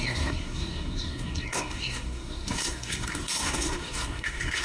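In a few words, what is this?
kitchen utensil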